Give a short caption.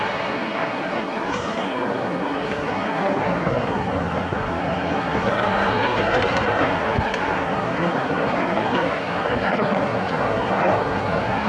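Large crawler bulldozer working on a loose rock slope: a steady clatter of the machine and of spilling rock and gravel, with a few sharper knocks.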